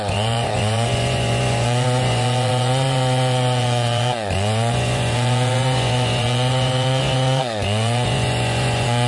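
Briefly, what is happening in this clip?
Stihl 070 two-stroke chainsaw running under load as it rips lengthwise through a pine log.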